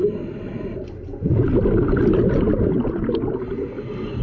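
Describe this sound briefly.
Scuba diver breathing through an open-circuit regulator underwater.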